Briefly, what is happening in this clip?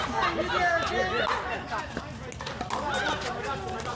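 Pickleball rally: paddles hitting the plastic ball back and forth.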